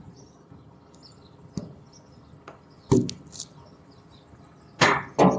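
Handling noise from a phone held against clothing and hands: a few scattered clicks and knocks, then two loud rustling whooshes about five seconds in.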